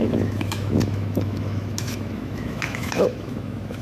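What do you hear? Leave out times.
A kitten pouncing on, clawing and biting a red toy on a fabric mat: irregular scuffs, scratches and soft knocks, over a steady low hum.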